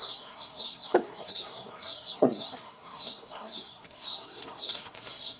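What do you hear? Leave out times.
Birds chirping.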